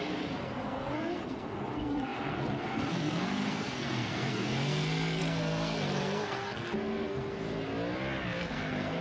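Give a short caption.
Drift cars sliding through the course: several engines revving up and down over tyre squeal, loud and unbroken.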